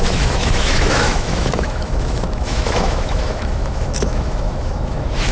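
Scattered splashes and knocks as a hooked pickerel thrashes at the surface beside a kayak, with a sharp click a little past four seconds in.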